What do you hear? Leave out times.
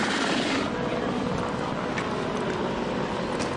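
Helicopter running.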